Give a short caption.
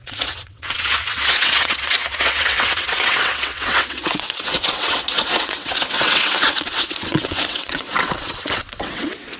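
Packing materials crinkling and rustling with tearing sounds as a package is wrapped and sealed, in a run of irregular crackles and clicks.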